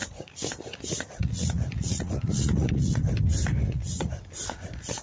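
Hands pressing and rubbing over the inflated PVC vinyl of a pool ride-on to smooth out its creases, giving a low rumbling rustle from about a second in that lasts around three seconds. A faint regular ticking, about three a second, runs under it.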